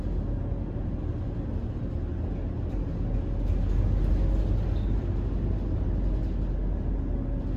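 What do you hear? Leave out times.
Scania K230UB city bus under way, its diesel engine and drivetrain giving a loud, steady drone whose pitch slowly rises and falls with road speed.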